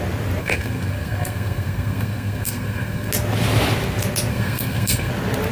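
A few faint, sharp clicks and taps of plastic drone parts and propeller blades being handled and set down, the loudest about half a second in, with a brief soft rustle near the middle.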